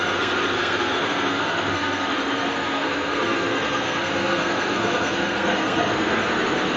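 Diesel fuel injection pump test bench running steadily, driving an old Belarus tractor's inline high-pressure fuel pump on test.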